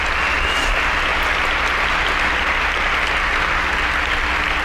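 Audience applauding: a steady spread of many hands clapping at an even level throughout.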